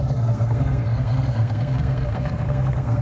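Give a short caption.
Johnson outboard motor running steadily, a low even engine hum as the boat pulls away under way.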